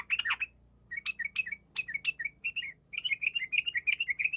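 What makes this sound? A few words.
bulbul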